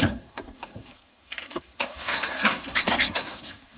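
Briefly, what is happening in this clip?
Someone climbing into a tractor cab.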